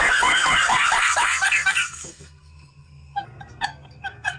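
A man laughing hard in a loud run of rapid, falling cackles for about two seconds. After a brief lull, short, evenly spaced high-pitched chirps follow.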